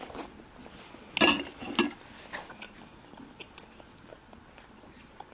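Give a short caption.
Cutlery clinking against dishes at the table.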